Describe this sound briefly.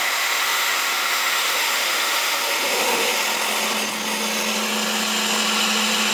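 Homemade drill press running, its bit cutting into metal as the lever feeds it down: a steady cutting hiss with a low motor hum that comes and goes.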